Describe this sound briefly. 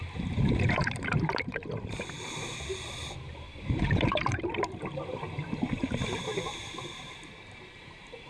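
A scuba diver breathing through a regulator underwater.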